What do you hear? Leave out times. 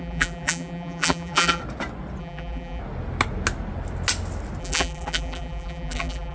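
Hatchet splitting firewood on a log chopping block: a series of sharp chopping knocks at irregular spacing.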